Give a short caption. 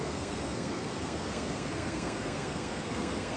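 Whitewater mountain creek rushing over rocks and a small cascade: a loud, steady rush of water.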